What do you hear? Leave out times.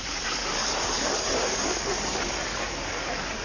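Skis sliding over snow, a steady hiss that swells and eases again, mixed with wind rushing on the microphone.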